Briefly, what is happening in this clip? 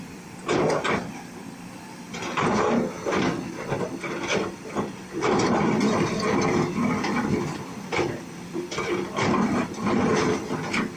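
Kobelco 210 hydraulic excavator digging: its diesel engine runs steadily underneath, and irregular bursts of scraping and crunching come as the bucket tears through soil and rock.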